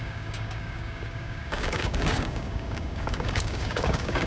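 Clear plastic urethane window sheet crinkling and crackling irregularly as it is handled, starting about one and a half seconds in after a stretch of faint room hum.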